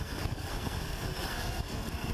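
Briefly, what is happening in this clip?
MBK 51 moped's small two-stroke engine running under way, mixed with wind rush on the microphone.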